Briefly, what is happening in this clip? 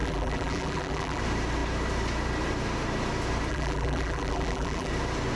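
A Baker board edger and a Wood-Mizer band sawmill running together while sawing white oak: a steady engine hum under the constant whine of spinning saws.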